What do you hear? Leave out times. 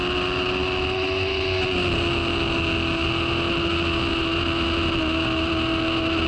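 Sport motorcycle engine running hard at high revs, heard from on the bike over heavy wind rush. Its pitch sags and climbs slowly through the corners.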